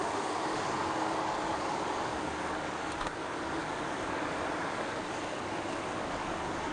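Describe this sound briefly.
Mercedes Actros lorry's diesel engine running steadily, heard from inside the cab as it moves slowly across an enclosed ferry vehicle deck.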